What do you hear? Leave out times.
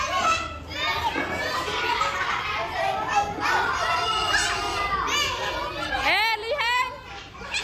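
A group of young children chattering and calling out over one another, their voices overlapping continuously.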